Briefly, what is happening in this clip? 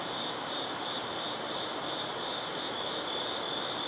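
Crickets chirping in a continuous chorus: a steady, high, finely pulsing trill that never lets up.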